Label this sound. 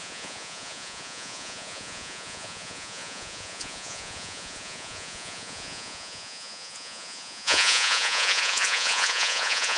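frying fish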